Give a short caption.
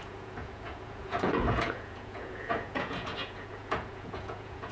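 Wooden glass-panelled door knocking and rattling under a cat's shifting weight as it clambers on the door's top edge.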